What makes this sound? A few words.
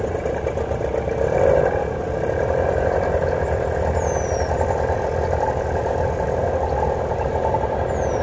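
outboard motor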